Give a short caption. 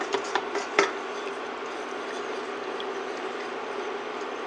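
A silicone spatula stirring and scraping borax solution in a stainless steel saucepan, with scattered clicks and knocks against the pan, over a steady hum. The borax is being dissolved in near-boiling water.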